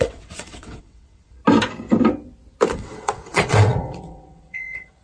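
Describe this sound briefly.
A few knocks and clatters.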